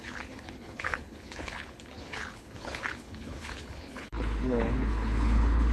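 Footsteps crunching on a gravel path at an easy walking pace. About three and a half seconds in, the sound cuts abruptly to a much louder, steady low rumble.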